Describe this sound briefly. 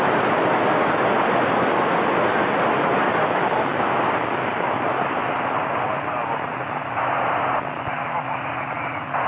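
FM radio static from the AO-92 amateur satellite's 145 MHz downlink on a Kenwood TS-790E receiver: steady hiss with no clear voice.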